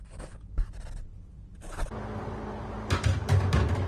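Pencil scratching as it traces around a boat hatch on the aluminum jon boat's bench, then knocks and clatter as the hatch is lifted off and set down in the boat, loudest about two and a half seconds in.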